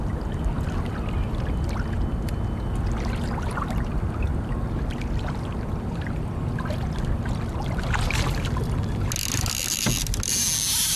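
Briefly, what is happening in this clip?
Kayak moving through calm water with a steady low wash against the hull.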